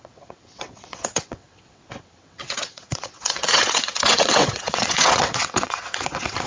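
The foil wrapper of a football trading-card pack being torn open and crinkled by hand, starting about two seconds in. Before that there are only a few faint ticks of cards being handled.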